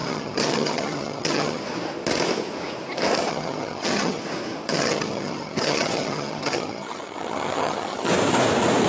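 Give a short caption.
Fireworks going off across a building's facade.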